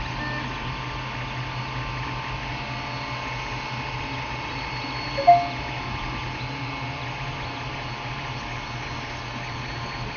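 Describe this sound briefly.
Steady hum and fan noise of a running 3D printer, with a few fixed whining tones over a low drone.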